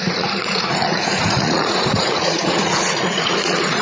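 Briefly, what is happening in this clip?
Water spilling from an inflow in a stone pond wall into the pond.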